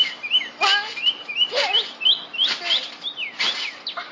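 Spring trampoline being jumped on by two people: sharp landing thumps about once a second with squeaks, over rapid high chirps throughout.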